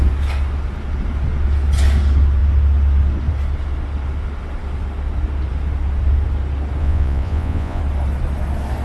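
Street traffic by a station, a steady low rumble, with a short sharp hiss about one and a half seconds in and a fainter one just before it.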